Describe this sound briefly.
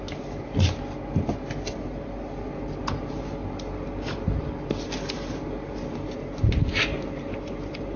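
Scattered clicks and light knocks of a UFI box and USB cable connectors being handled and plugged in on a tabletop.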